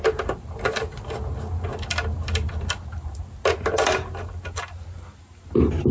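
Small clicks and light plastic knocks as the terminal screws on the top of a Renogy Rover solar charge controller are loosened with a screwdriver and its plastic case is turned over in the hands. There are two sharper knocks about three and a half seconds in.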